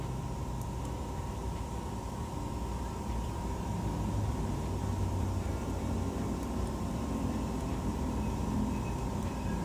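Running machinery: a steady low rumble with a constant whine over it.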